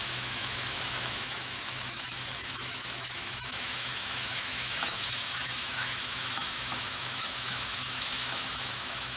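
Sliced red onion, crushed garlic and cumin sizzling steadily in oil in a frying pan over medium heat, as they fry slowly, stirred with a wooden spoon.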